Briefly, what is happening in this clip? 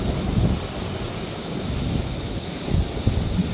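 Sea surf breaking and washing over shoreline rocks.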